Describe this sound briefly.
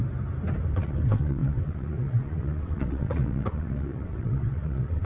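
The passenger coaches of a 15-inch-gauge miniature railway train rolling past, a steady low rumble with frequent sharp clicks from the wheels on the track.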